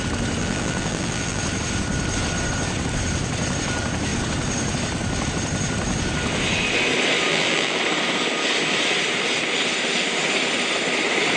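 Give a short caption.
Boeing CH-47 Chinook helicopter running on the ground, its tandem rotors turning and twin turboshaft engines whining, across several cuts.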